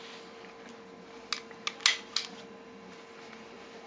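Taurus PT-908 9 mm pistol's steel slide and action clicking as it is worked by hand during a chamber check: four sharp metallic clicks about a second and a half to two and a half seconds in, the third the loudest.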